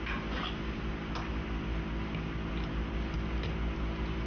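Scattered light plastic clicks as an AC line separator is handled and pushed into a wall outlet, over a steady low hum.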